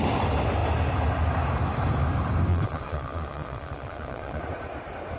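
A Korail Mugunghwa-ho passenger train passing close by, its wheels rumbling on the rails. The sound falls away sharply about two and a half seconds in as the last cars go past and the train pulls into the distance.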